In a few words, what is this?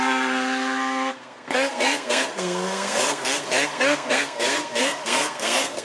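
ATV engine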